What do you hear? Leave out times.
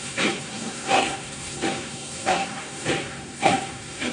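Austerity 0-6-0 saddle-tank steam locomotive shunting at walking pace.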